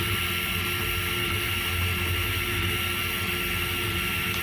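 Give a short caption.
Prusa i3 3D printer printing the first layer of a job: the stepper motors whir and buzz as the print head moves back and forth, over a steady whine.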